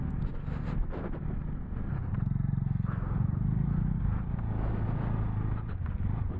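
Motorcycle engine running steadily at low speed on a rough off-road track, with scraping and knocking road noise over it.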